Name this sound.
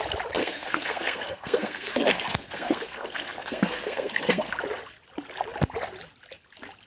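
stream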